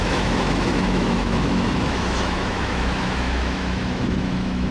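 Surf washing onto a sand beach, over a steady low engine hum.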